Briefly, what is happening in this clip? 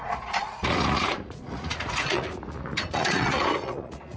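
Cargo tie-down being ratcheted tight: irregular metallic clicks of the ratchet pawl with scraping stretches, as the strap or chain is drawn up to tension.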